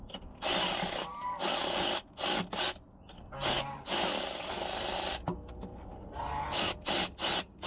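Cordless electric ratchet spinning out a swing-bearing bolt in repeated short bursts, with one longer run in the middle, on the last of the bolts holding the excavator's swing bearing.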